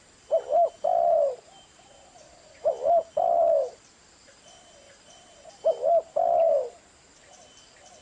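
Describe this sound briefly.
Spotted dove cooing.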